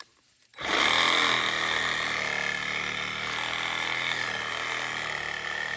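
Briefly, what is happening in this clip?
Bauer 20-volt cordless reciprocating saw with a brushed motor cutting through a small tree's trunk near the ground.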